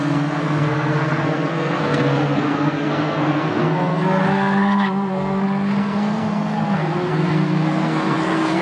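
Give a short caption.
Several Mitjet 2L and Superturisme racing cars passing one after another. Their engines rise and drop in pitch as they accelerate and shift through six-speed sequential gearboxes.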